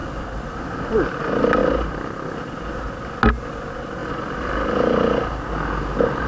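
Enduro dirt bike engine running, its note rising and falling as it rides, with one sharp knock about halfway through.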